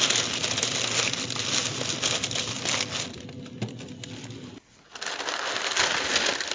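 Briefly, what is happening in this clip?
Pink butcher paper crinkling and rustling as hands fold it tightly around smoked beef ribs.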